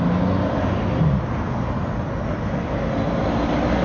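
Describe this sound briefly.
Heavy trucks, among them Scania tractor units, drive past one after another with their diesel engines running and rising and falling in pitch through gear changes. There are a few short horn toots and several sharp knocks in between.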